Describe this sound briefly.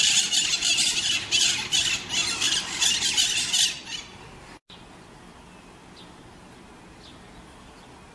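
Green parakeets screeching.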